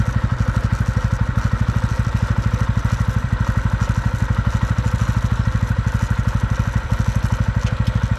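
TVS Ronin 225's single-cylinder engine running steadily in a low gear, a rapid, even thumping without the chain noise that only starts from third gear.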